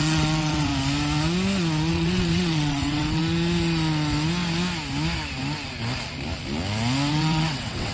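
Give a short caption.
Two-stroke chainsaw cutting a fallen dead limb, its engine pitch sagging and wavering under load.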